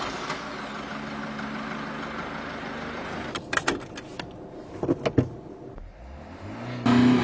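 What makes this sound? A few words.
car engine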